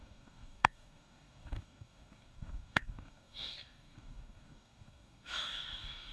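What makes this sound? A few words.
harness buckle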